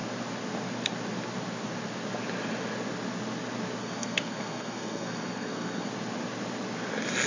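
Steady background hiss with a couple of faint mouth clicks, then near the end a loud breathy rush of air through the mouth lasting over a second: a person breathing hard against the burn of a hot chili.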